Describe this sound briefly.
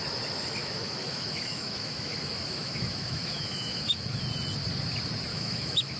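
A steady, high-pitched insect drone, like crickets or cicadas, runs without a break over low background rumble.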